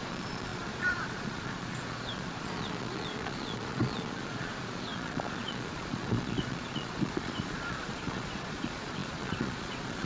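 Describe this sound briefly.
Birds chirping faintly, a run of short quick chirps over a low steady hiss, with a few scattered soft knocks.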